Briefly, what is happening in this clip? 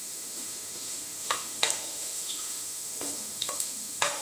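Tempering spices (urad dal, mustard seeds and cumin) sizzling in hot oil in a stainless steel pan while a wooden spatula stirs them. Several sharp clicks and knocks come over the steady sizzle.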